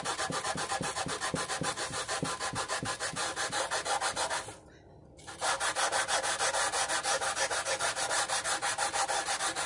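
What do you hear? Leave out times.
Sanding block with 220-grit paper rubbed back and forth along a mandolin's frets to level them, in quick, even strokes.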